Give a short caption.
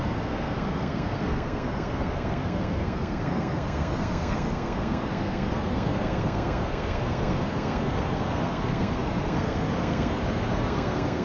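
Loud, steady rush of a mountain river.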